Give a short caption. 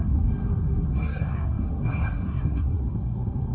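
Geese honking in short calls.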